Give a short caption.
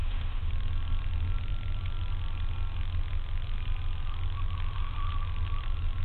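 Nissan Silvia S13 engine idling while the car creeps forward and waits in the staging line, a low, even rumble.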